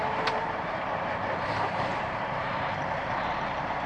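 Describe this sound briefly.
Loaded dump truck driving on a gravel road: steady engine and road noise with a few sharp clicks.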